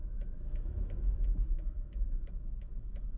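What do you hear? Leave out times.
Inside a car's cabin: low road and engine rumble as the car slows to a stop.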